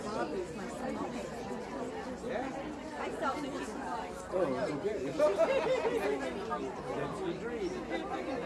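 Indistinct background chatter of several people talking at once in a large hall, with no single voice standing out.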